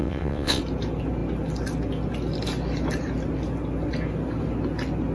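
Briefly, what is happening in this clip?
Close-up wet chewing of a mouthful of baked ziti, with a few light clicks and taps of a fork on a plate.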